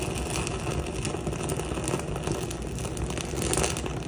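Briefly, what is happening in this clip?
Paper burning in a small bowl.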